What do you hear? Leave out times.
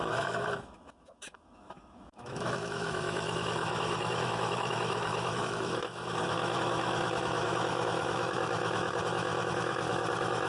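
Scroll saw running, its blade stroking up and down as it cuts through a wooden board along a pattern line.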